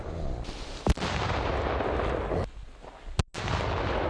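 Two P1 firecrackers going off: a Klasek DumBum about a second in, then a Tropic Exploder 4 about three and a half seconds in. Each is a single sharp bang followed by a long noisy tail.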